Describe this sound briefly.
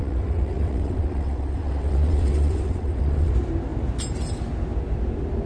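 A steady low rumble.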